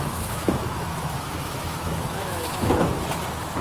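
Wind buffeting the microphone over choppy water that laps against a small boat's hull: a steady rushing noise with a low rumble.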